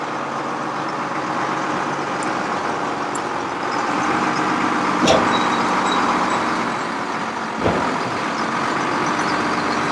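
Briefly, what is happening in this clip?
Heavy truck's diesel engine running at low speed, slowly towing a heavily loaded lowboy trailer, growing a little louder.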